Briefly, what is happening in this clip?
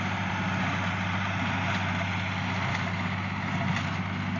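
John Deere tractor engine running steadily while powering a John Deere 214T square baler.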